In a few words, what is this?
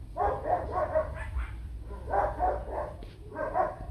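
dog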